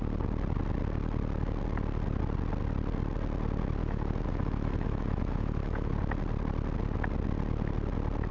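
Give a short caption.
Calidus gyroplane's engine and pusher propeller throttled back to idle, a steady low drone with a rushing of air over it, heard from inside the enclosed cockpit while the gyroplane descends to land.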